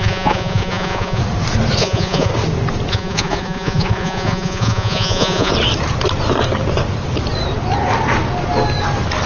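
A metal spoon clicking against a small ceramic bowl, with sipping and slurping of a soupy dessert about five and a half seconds in. Faint short animal calls sound in the background.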